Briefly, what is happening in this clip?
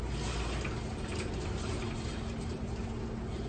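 Scania N230UD bus's five-cylinder diesel engine running under way, with road and tyre noise as heard inside the passenger saloon.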